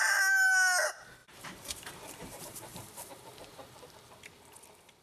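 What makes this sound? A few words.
rooster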